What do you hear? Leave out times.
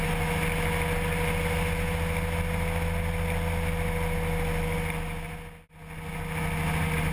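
Kolb light aircraft's engine and propeller droning steadily in level cruise flight.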